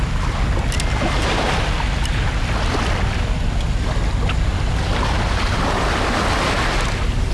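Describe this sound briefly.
Wind rumbling on the camera microphone over the wash of sea surf.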